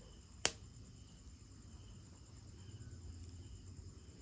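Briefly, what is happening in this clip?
Crickets chirping steadily at night over a low rumble, with a handful of sharp, isolated pops from a burning wood fire.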